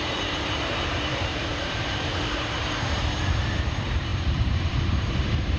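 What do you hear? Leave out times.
Boeing 747-400's four jet engines running up on the runway for takeoff: a steady high whine over engine noise.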